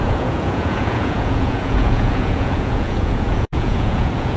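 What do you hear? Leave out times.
Wind buffeting the microphone: a steady, gusty low rumble under a wash of outdoor noise.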